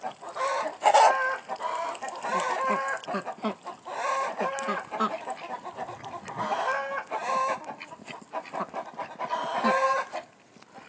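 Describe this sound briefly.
Chickens clucking.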